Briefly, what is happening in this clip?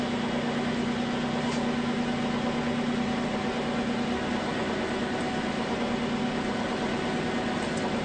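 Weiler Matador metal lathe running steadily, a constant hum from its motor and gearbox, while a drill in the tailstock drill chuck bores through a part spinning in the chuck.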